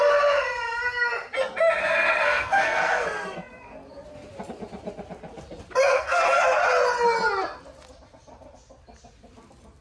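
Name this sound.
rooster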